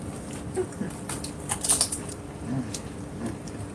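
Light clicks and taps of a metal spoon against a plate and crisp puri shells as potato filling is spooned into them. There is a small cluster of taps about two seconds in.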